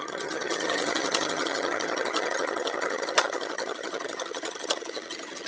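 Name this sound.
sewing machine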